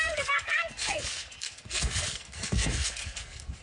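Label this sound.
trampoline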